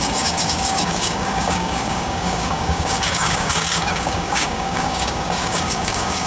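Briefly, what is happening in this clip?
Felt-tip marker drawing on paper: quick repeated strokes rubbing across the sheet.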